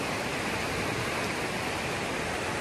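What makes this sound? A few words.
creek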